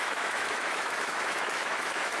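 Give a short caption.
Audience applauding.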